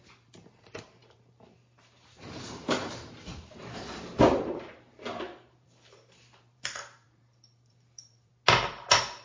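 Rummaging in a bathroom vanity drawer among toiletries: scattered clicks, a stretch of rustling and clattering in the middle, and two loud knocks near the end, over a low steady hum.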